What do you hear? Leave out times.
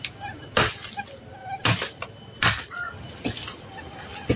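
Sharp knocks of wood being struck.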